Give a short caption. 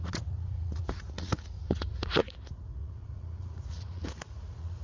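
Wind rumbling low and steadily on the microphone outdoors.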